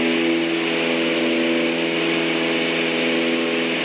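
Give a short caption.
Cabin sound of a Piper Aztec's twin piston engines and propellers running steadily in flight, with a steady hiss of airflow.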